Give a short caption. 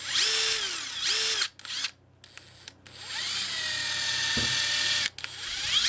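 Makita 18V brushless impact drivers free-running with no load in trigger bursts, the motor whirring up and down in pitch.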